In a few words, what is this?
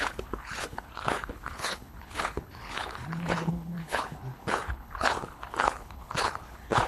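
footsteps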